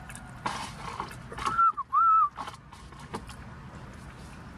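Two short, loud whistle-like squeaks about two seconds in, each rising and then falling in pitch, with small clicks and rustles of eating around them.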